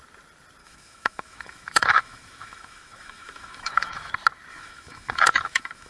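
Irregular sharp knocks and clicks on a boat, about nine in all, the loudest about two seconds in and a quick run between five and seven seconds, over faint water noise and a steady hum.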